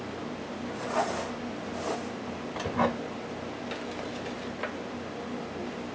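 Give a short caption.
A metal knife spreading thick frosting over a cake in a pan, with scattered light clicks and scrapes as the blade and the blender jar touch the pan and each other.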